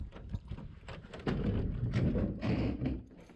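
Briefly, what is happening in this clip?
Keys rattling and a brass padlock clicking as it is unlocked on an old wooden door.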